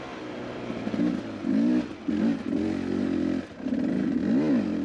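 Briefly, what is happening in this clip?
Beta 250RR two-stroke dirt bike engine under constant throttle changes while riding a trail, its pitch rising and falling again and again, with short drops in loudness as the throttle is rolled off.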